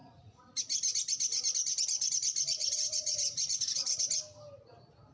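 Caged male sunbird singing a loud, fast trill of high notes, about ten a second, that starts about half a second in and lasts nearly four seconds.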